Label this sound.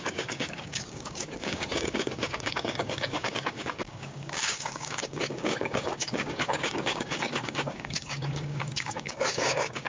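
taco eating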